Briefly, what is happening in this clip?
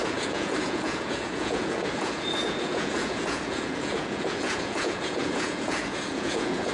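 Railway wagons rolling past steadily, their wheels clattering continuously over the rail joints, with a few brief faint high squeaks.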